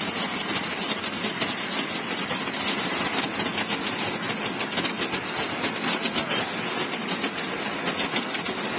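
Children's fairground ride with small green cars running: a loud, steady mechanical rumble with many small rattles and clicks, cutting off suddenly at the end.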